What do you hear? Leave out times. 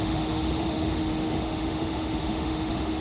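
Steady drone of jet aircraft on an airport ramp.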